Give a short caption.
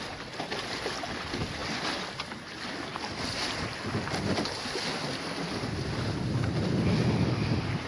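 Wind buffeting the phone's microphone over water rushing past the hulls of a Nacra 20 beach catamaran under sail.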